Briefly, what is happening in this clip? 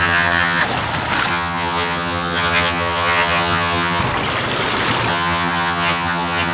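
Small bay waves washing onto a shelly beach, with wind on the microphone and footsteps crunching on shells and gravel.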